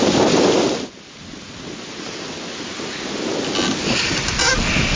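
Rustling, wind-like handling noise on the camera's microphone as the camera is moved around. It is loud for about the first second, stops suddenly, then comes back softer and slowly grows.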